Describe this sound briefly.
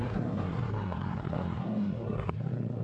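Dirt bike engine running under way, heard close from the bike itself, the throttle rising and falling as it rides.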